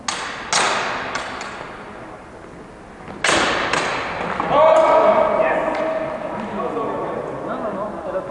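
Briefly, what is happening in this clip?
Swords clashing in a fencing bout.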